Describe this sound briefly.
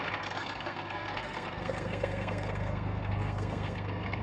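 Motor-driven pump running steadily, drawing groundwater up from a drill hole, with a low hum under a fast rattle.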